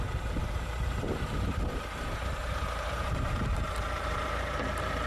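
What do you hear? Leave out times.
Lada XRAY's 1.6-litre 16-valve inline-four idling steadily, with wind buffeting the microphone.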